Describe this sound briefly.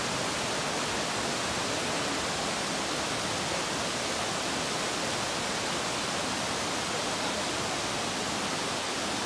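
Water rushing steadily over rocks in a cascading stream below a waterfall, a constant even rush with no breaks.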